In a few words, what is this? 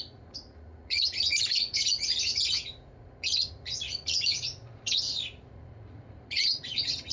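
lovebird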